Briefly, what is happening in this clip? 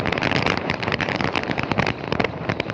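Wind buffeting the microphone of a moving vehicle: a dense, rough rush broken by irregular crackling pops, with no steady engine tone standing out.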